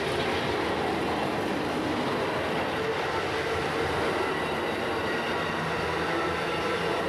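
Amtrak Superliner bilevel passenger cars rolling past at close range: a steady, loud noise of steel wheels running on the rails.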